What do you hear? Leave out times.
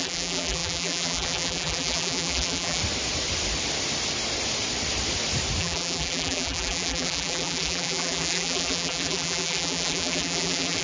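Waterfall: water sheeting over a flat rock ledge and cascading down, a steady rushing hiss.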